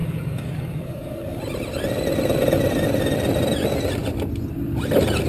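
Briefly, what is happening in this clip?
Electric motors and geared drivetrains of radio-controlled rock crawlers (Axial AX-10 and Wraith) whining as they crawl over boulders and dirt, the pitch rising and falling with throttle. Tyres scrape on rock, and there are several sharp knocks of the trucks against the stones.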